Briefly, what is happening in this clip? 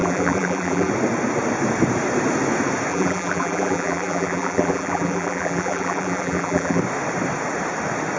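Strong thunderstorm gust-front wind rushing through tall poplars and leafy trees.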